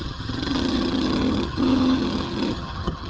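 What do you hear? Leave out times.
A 450 cc four-stroke single-cylinder enduro motorcycle being ridden off-road, its engine revving up and down as the throttle opens and closes, with short clattering knocks over rough ground.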